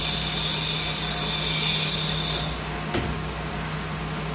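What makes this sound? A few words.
power tool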